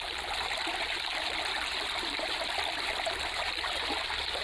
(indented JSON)
{
  "title": "中路坑溪, Puli Township - The sound of water streams",
  "date": "2015-04-29 08:34:00",
  "description": "The sound of water streams",
  "latitude": "23.94",
  "longitude": "120.92",
  "altitude": "492",
  "timezone": "Asia/Taipei"
}